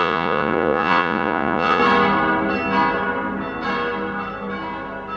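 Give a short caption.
Several church bells pealing together, their strikes overlapping in a steady rolling rhythm.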